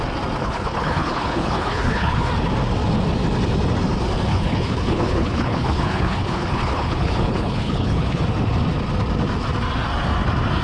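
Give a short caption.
Electric dirt bike being ridden on a trail: the electric motor's whine rises and falls in pitch with the throttle several times, over a steady low rumble of wind and riding noise.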